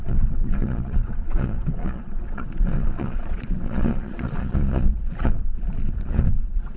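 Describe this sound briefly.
Wind buffeting the microphone aboard a small Optimist sailing dinghy moving fast, with a low rumble and water slapping and splashing against the hull in frequent irregular knocks.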